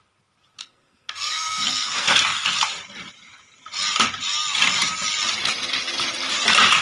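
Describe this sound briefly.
Small electric motor and plastic gears of a remote-control toy excavator whirring in stop-start bursts.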